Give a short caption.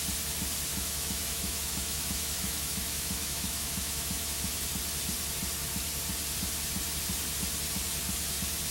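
Steady electrical hum with a layer of hiss and a fast, even low pulsing: the noise floor of a blank stretch of recording, with no programme sound.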